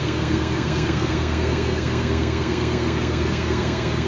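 Steady low hum over an even hiss, with no distinct events.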